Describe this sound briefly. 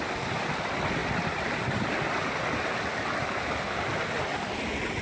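Shallow stream rushing steadily over rocks, carrying the outflow of a pond being drained.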